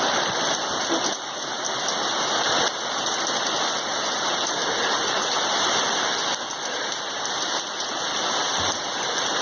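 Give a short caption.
Rain pouring down steadily: a dense, even hiss flecked with many small drop ticks.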